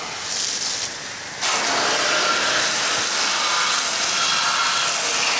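Water spraying from a garden hose nozzle down through the fan grille onto the fan and coil of an air conditioner's outdoor condenser unit, a steady hiss that jumps louder about one and a half seconds in.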